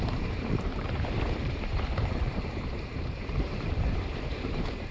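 Wind rushing over the action camera's microphone, with tyre rumble and small rattles from a full-suspension 29er mountain bike rolling fast down a dirt singletrack.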